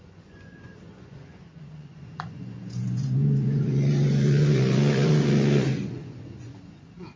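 A motor vehicle's engine running loud as it passes close by. It swells about two and a half seconds in, holds a steady low pitch for about three seconds, then fades away.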